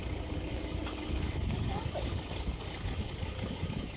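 Uneven low rumble of wind buffeting the microphone over the faint steady hum of an idling vehicle engine.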